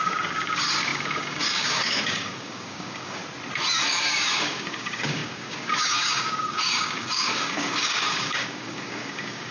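Small mobile robot's electric drive motors whirring faintly in about half a dozen short start-stop bursts as it steers its wheels near a wall.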